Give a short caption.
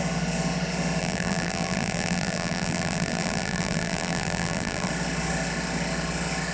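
Blueline Orion 100 oil-sealed rotary vane vacuum pump running steadily, an even, unchanging drone, while it pulls vacuum on a flask of cooking oil for a vapor pressure test.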